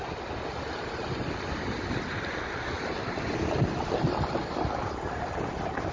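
Wind rushing on the microphone over the sound of cars passing on the road, with two short low thumps about three and a half seconds in.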